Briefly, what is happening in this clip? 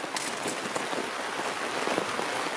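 Steady patter of rain falling on a tarp shelter, with a few light clicks.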